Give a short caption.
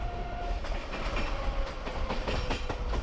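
Express passenger train pulling away from a station and gathering speed.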